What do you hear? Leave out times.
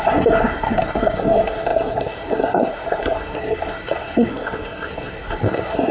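Underwater sound as picked up by a camera in a waterproof housing: a muffled watery wash with scattered sharp clicks and knocks, and faint steady high tones throughout.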